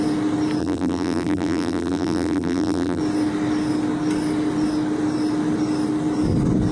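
Testing machine loading a carbon-textile-reinforced geopolymer panel in four-point bending, running with a steady hum and a faint high chirp repeating about twice a second. A short low rumble comes near the end.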